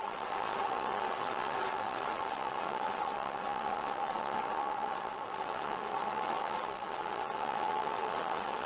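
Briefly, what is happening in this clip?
Steady road and engine noise inside a moving car's cabin on an asphalt highway.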